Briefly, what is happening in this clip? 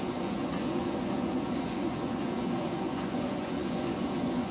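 Steady drone of a commercial kitchen's extractor hood and wok stove running.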